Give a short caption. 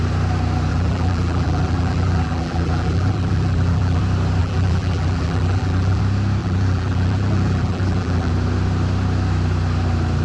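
Speedboat engine running steadily at speed while towing a banana boat, over the rush of its churning wake.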